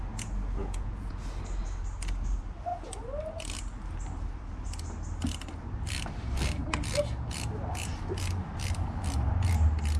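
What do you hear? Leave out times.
Ratchet wrench clicking as the rear brake caliper's mounting bolts are loosened to re-centre the caliper.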